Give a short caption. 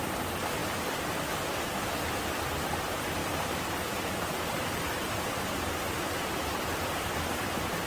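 Small two-tier mountain waterfall pouring over rocks into a stream: a steady, even rush of falling water.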